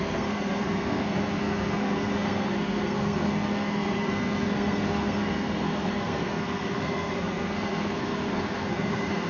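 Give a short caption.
Steady machine hum of a DIY laser powder-bed metal 3D printer setup running a print: a low drone with a fainter high whine over an even hiss.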